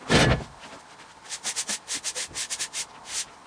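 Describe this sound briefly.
A heavy wooden thump as a freshly sawn birch slab is set down.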